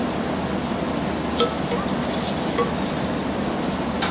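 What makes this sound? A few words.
drink can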